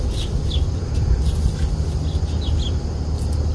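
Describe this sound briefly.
Outdoor ambience: brief high bird chirps now and then over a steady low rumble.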